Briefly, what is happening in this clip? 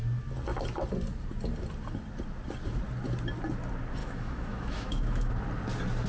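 Raw potato and carrot chunks poured from a bowl into a stainless steel Saladmaster pot of stewing beef.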